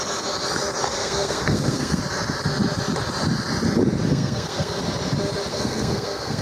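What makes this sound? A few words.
train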